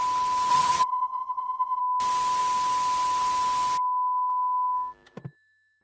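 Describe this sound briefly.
Television test-tone beep, as played with colour bars.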